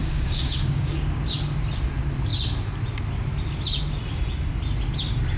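A bird calling outdoors: short, high chirps that fall in pitch, repeated about once a second, over a steady low background rumble.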